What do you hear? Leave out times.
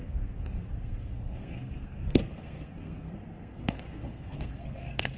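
Baseballs popping into leather gloves.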